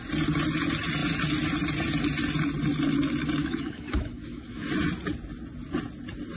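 Soapy sponges squeezed and wrung in a basin of thick foam, with wet squelching and liquid draining and dripping out of them. A sharp knock comes about four seconds in, and the squeezing continues in short irregular squelches after it.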